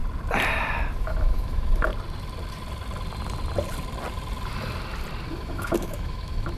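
Small waves lapping against a kayak hull with wind rumbling on the microphone, and a short scuffling burst under a second in while a caught snook is handled.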